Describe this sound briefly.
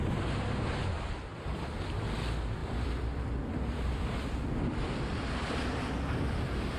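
A Blue Wave 2800 Makaira center-console running fast through rough seas: wind buffeting the microphone over rushing water and hull spray, with the steady low drone of its twin 300 hp outboards underneath.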